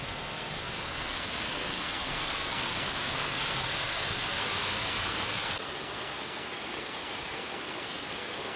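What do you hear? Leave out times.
Waterfall pouring off a rock overhang at close range: a loud, steady rush of falling water.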